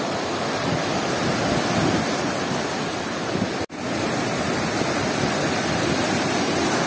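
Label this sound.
sea waves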